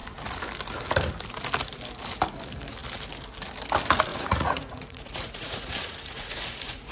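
Plastic packaging wrap crinkling and a cardboard box being handled, irregular rustling with a few sharper knocks, loudest about halfway through.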